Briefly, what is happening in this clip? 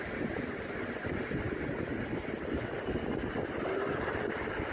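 South Western Railway Class 450 Desiro electric multiple unit running past: a steady rumble of wheels on rail.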